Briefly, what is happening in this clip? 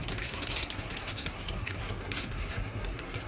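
Milk pouring from a plastic pouch into an aluminium pot, with short crinkles of the pouch as it is squeezed. A steady low hum runs underneath.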